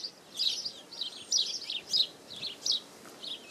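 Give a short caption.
Small songbirds chirping.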